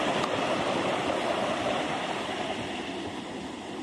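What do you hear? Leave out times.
O gauge model train, an LNER A4 Pacific hauling a rake of coaches, running past on garden track.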